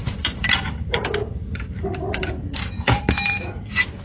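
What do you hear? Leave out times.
A metal blade clicking and scraping against a connecting-rod cap and its bearing shell, with gloved hands rustling.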